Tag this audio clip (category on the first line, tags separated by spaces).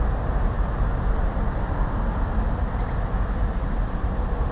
Soundscapes > Nature
soundscape natural-soundscape phenological-recording field-recording nature meadow alice-holt-forest raspberry-pi